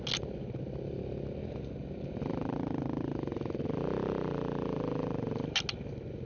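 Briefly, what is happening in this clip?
Several off-road dirt-bike engines running at low speed, their revs swelling and falling unevenly as the bikes pick their way up a forest trail.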